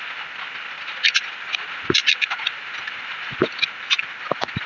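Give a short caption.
Scattered small clicks and taps of a snap-off utility knife blade cutting notches into a dry twig, and of small bamboo pieces being handled, over a steady hiss.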